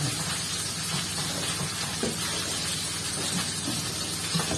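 Steady faint hiss with a few soft taps, about two seconds in and near the end, as hands roll and press dough on a floured wooden pastry board.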